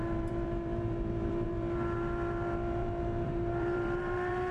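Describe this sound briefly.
Ferrari 599XX's V12 engine heard from inside the cockpit at racing speed, its pitch climbing steadily under throttle through each gear and dropping sharply at several gear changes.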